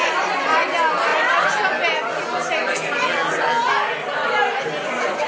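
A crowd of people talking at once: a steady hubbub of many overlapping voices.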